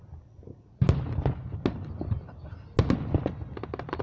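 Aerial fireworks bursting: a sharp loud bang about a second in with a few scattered pops after it, then another bang about three seconds in followed by a rapid run of crackling pops.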